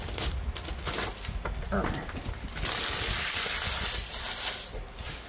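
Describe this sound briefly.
Paper and plastic wrapping rustling and sliding as items are handled and lifted out of a cardboard box.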